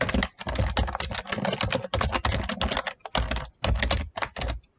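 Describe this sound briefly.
Typing on a computer keyboard: runs of rapid keystrokes broken by short pauses.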